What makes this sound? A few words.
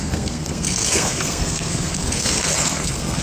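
river water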